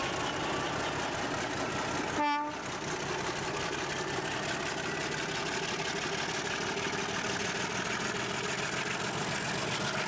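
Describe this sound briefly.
MLW MX627 diesel-electric locomotive working hard as it pulls a passenger train away, a steady heavy engine sound with a high whine rising slowly in pitch.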